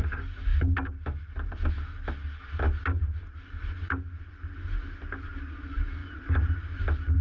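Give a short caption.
Water slapping and splashing against a stand-up paddleboard's hull, picked up by a camera on the board's deck.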